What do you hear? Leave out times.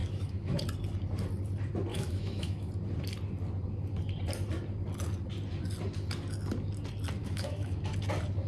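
Close-up chewing and crunching of crispy KFC fried food (a chicken burger and fries).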